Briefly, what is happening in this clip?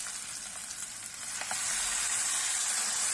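Diced potatoes frying in a steel kadhai, sizzling while a metal ladle stirs and scrapes them around the pan.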